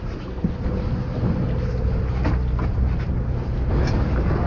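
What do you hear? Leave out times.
A boat's engine running steadily, a low rumble with a constant hum, with wind buffeting the microphone. A few light knocks from handling on deck.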